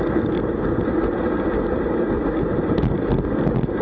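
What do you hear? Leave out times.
Steady wind and road rush on the microphone of a camera riding along on a road bike at about 45 km/h, with scattered short sharp clicks and knocks.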